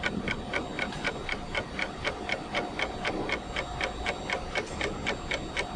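Steady, even ticking like a clock, about four ticks a second, which stops abruptly near the end.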